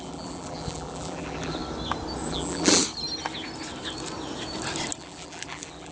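Excited border collie whining as she plays for a stick, with one louder sudden sound about two and a half seconds in; small birds chirping.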